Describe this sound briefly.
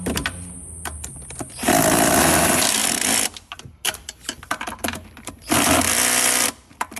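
Cordless drill-driver spinning intake manifold bolts in, in three bursts.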